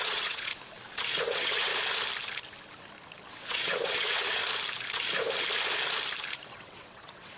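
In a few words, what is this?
water splash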